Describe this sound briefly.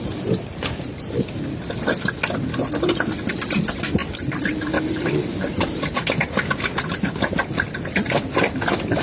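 Chrouk Kandorl piglets suckling at a nursing sow: a fast, continuous run of small smacking clicks, with a few low pig grunts now and then.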